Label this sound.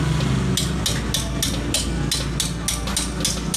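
ratchet wrench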